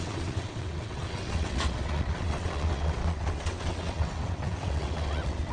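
Freight train cars (tank cars and open-top gondolas) rolling past close by: a steady low rumble of steel wheels on rail, with a few clanks over the rail joints. Near the end come a couple of short squeaks that rise and fall in pitch.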